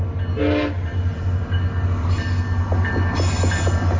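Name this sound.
train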